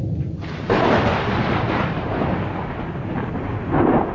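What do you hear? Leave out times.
Thunderstorm.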